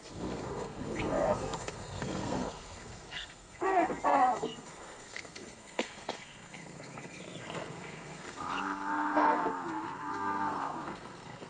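Lions growling and snarling as they attack a Cape buffalo bull. Loud calls come about three and a half seconds in, and the buffalo gives one long bellow near the end.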